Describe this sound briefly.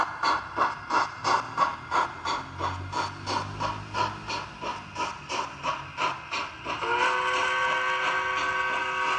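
Sound decoder of a Roco H0 model DB class 10 steam locomotive: steady steam chuffs that quicken and grow louder as it passes.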